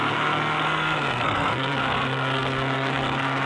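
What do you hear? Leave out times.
Engine of the vehicle carrying the camera, running steadily at road speed with a constant rush of road and wind noise.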